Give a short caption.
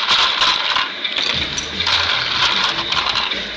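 Hydraulic packer of an RC garbage truck compacting plastic Lego bricks. A steady whir of the hydraulics.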